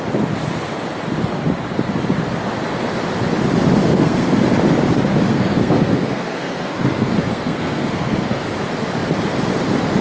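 Ocean surf washing onto a rocky shore, mixed with wind buffeting the microphone. The rushing noise swells about four seconds in and eases a couple of seconds later.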